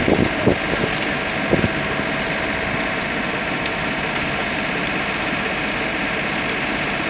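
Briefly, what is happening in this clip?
Diesel engine running steadily at idle. A few sharp knocks stand out over it.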